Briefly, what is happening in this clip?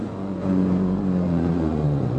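Honda TRX350 FourTrax ATV's single-cylinder four-stroke engine running as the quad rides a rough, muddy trail.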